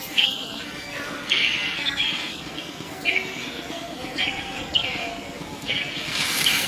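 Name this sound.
bird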